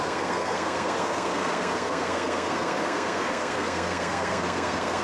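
Steady rush of a shallow river flowing over stones, an even hiss without breaks.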